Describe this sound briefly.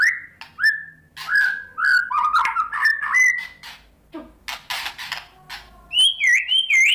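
White-rumped shama singing loudly and almost without pause.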